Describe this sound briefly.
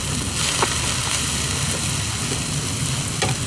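Thick rib steak sizzling on a steel grill plate over the hot coals of a folding Firebox camp stove: a steady fat-spitting hiss flecked with fine crackles.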